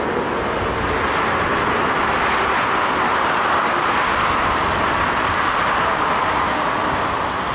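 Airbus A350-941's Rolls-Royce Trent XWB jet engines running at low taxi power as the airliner taxis, a steady rushing whine that swells a little midway.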